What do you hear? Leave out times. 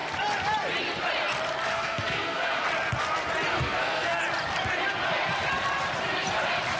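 A basketball dribbled on a hardwood court in a large arena, with scattered thuds of the ball over the continuous hubbub of crowd voices.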